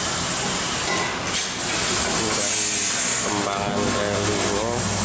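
Steady hissing background noise, with a voice talking briefly near the middle and a low steady hum setting in at about the same time.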